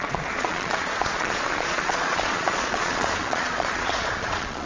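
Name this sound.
applause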